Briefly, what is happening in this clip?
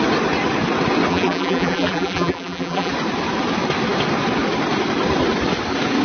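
Bamboo train (Cambodian norry) running along the rails at speed, heard from on board: a loud, steady rattling clatter of the wheels and platform on the track.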